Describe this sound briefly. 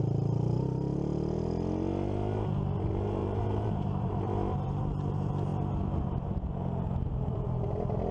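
1984 Kawasaki KLT110 three-wheeler's small four-stroke single-cylinder engine running under way, its pitch climbing and dropping back several times as it is revved and shifted through the gears.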